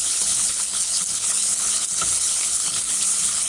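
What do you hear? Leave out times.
Sliced onions sizzling steadily in hot oil in a stainless steel saucepan while being stirred with a spatula, with a few faint knocks of the spatula against the pan.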